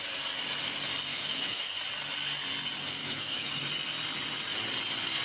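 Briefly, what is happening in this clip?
Angle grinder cutting a groove into a brick wall for electrical conduit, a steady motor whine over the noise of the disc grinding through brick and mortar.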